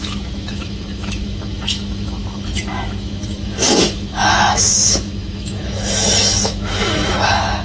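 A person eating by hand: chewing and mouth noises with several breathy puffs of air, the sharpest a short one about four seconds in, over a steady low hum.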